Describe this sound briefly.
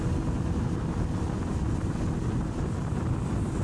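Motorboat travelling on a river: a steady engine drone under heavy wind noise on the microphone.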